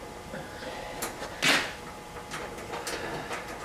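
Hands working with metal hardware on a kerosene heater's steel cart frame while fitting bolts and nuts: faint clicks and light ticking, with one sharp metal clunk about one and a half seconds in.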